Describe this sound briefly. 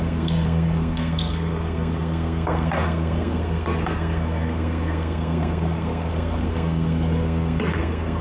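Metal spoon clinking and tapping against a small cup and a ceramic bowl while a yogurt sauce is made: a scattered handful of light clinks.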